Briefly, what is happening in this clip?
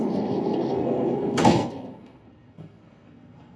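Steel tool box on a welded steel frame rolling along an angle-iron track on 608 ball bearings.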